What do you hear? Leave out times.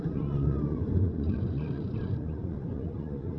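Zierer steel roller coaster train rumbling along its track.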